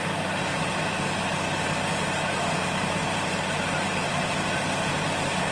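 Steady drone of a water tanker truck's engine under the even hiss of a water jet spraying from a hose.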